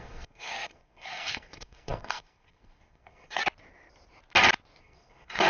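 A series of short, sharp scraping or rubbing noises, roughly one a second, the two loudest near the end: workshop handling noise while a metal drawer slide is being fitted to a plywood drawer box.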